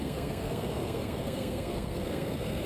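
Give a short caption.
Freefall wind rushing over a helmet camera's microphone during a BASE jump from a cliff.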